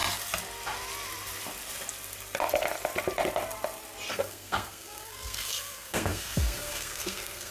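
White fish fillets sizzling in hot oil in a nonstick frying pan. A metal slotted spatula scrapes and taps against the pan in a few short flurries as the fillets are moved.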